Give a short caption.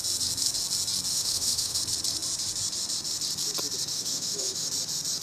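Green annual cicada (Neotibicen linnei) calling.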